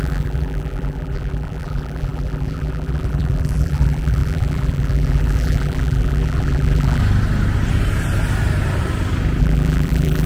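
City street traffic, motorbike and car engines passing with a steady low rumble.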